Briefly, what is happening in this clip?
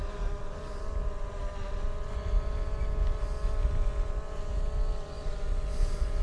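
A fishing kayak's drive running under way: a steady whine of several held tones over a loud low rumble.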